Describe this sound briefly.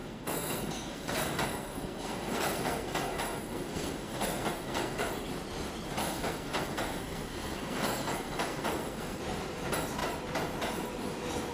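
R142A subway train pulling into the station and braking to a stop. Its wheels clack over the rail joints and squeal.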